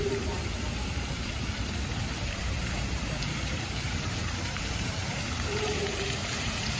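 Pond fountain jets spraying and splashing back onto the water, a steady, even rushing hiss.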